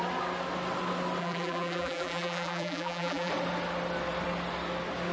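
Car engine running at steady revs inside a road tunnel, a constant low note over a broad rushing noise.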